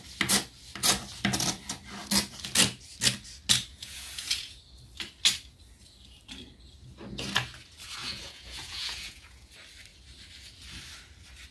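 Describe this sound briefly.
A sheet of origami paper being slid, folded and its creases rubbed down flat: soft sliding first.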